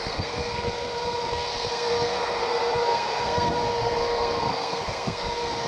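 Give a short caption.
Airbus A320's twin jet engines at taxi power: a steady whine with several held tones over a rushing hiss.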